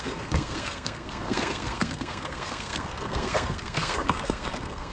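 Double-bladed kayak paddle dipping and pulling through the sea, with many small splashes and drips of water off the blades.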